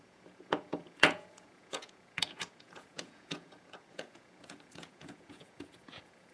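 Parts of a small aluminium flashlight handled and fitted together in the hands: scattered light clicks and taps of metal parts, the sharpest a little under one and a half seconds in.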